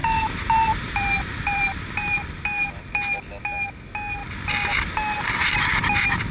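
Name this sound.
variometer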